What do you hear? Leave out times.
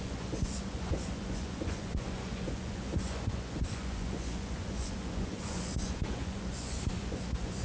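Dry-erase marker writing on a whiteboard: irregular sharp knocks as the marker tip strikes the board, with short scratchy strokes in between, over a steady hum.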